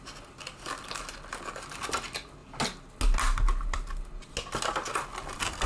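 Cardboard packaging of a trading-card starter deck being handled and its contents worked out: irregular clicks, scrapes and crinkles, louder about three seconds in and again near the end.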